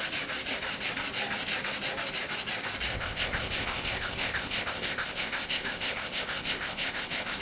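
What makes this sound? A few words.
sandpaper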